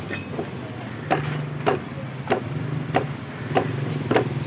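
Large knife chopping through fish onto a round wooden log block, about six sharp chops in an even rhythm of roughly one every 0.6 seconds. A steady low hum runs underneath.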